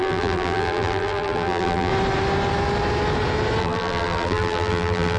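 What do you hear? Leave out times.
BMW S1000RR superbike's inline-four engine at racing revs under hard acceleration.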